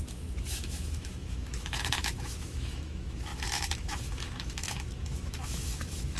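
A knife cutting pieces of wax honeycomb in its clear plastic box. The cutting noise comes in a few short, separate bursts.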